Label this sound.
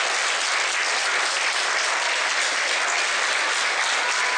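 audience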